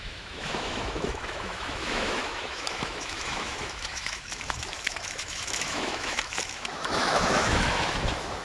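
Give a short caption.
Wind gusting over the microphone, with small waves lapping at the shoreline, rising and falling unevenly.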